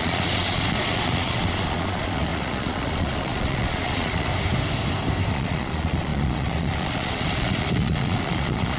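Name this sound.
jet engine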